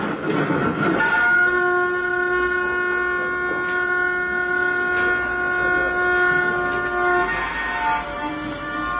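Amplified electric string instrument played with a bow: a scratchy, noisy attack, then from about a second and a half in a steady sustained drone with a clear pitch. Near the end the drone shifts to a different pitch.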